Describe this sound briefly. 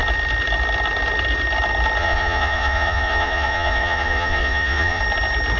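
Milwaukee M12 cordless caulk gun's small brushed motor running steadily at its lowest speed setting, driving the plunger to push out a thin bead of caulk.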